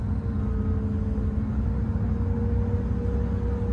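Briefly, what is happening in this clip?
An old Hitachi excavator's diesel engine and hydraulics running steadily under working load, heard from inside the cab, a steady hum whose pitch shifts a little as the boom and bucket move.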